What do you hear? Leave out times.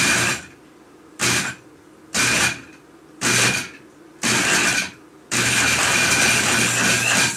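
Countertop blender run in five short pulses.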